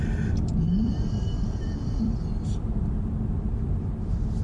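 Steady rumble of a car's engine and tyres on asphalt, heard from inside the cabin while driving.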